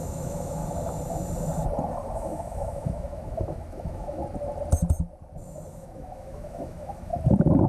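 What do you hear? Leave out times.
Scuba breathing through a regulator, heard underwater. There are three long bubbling bursts of exhaled air, with shorter hissing inhalations between them, over a steady underwater hum.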